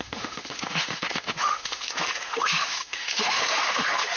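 Hands working in wet mud and shallow water: a run of short squelches and wet slaps, turning to sloshing splashes about three seconds in.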